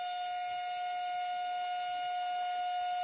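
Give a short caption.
Fire station siren winding up.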